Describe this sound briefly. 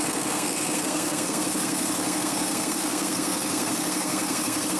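Mobile rice mill running steadily, its engine driving the belt-driven rice huller.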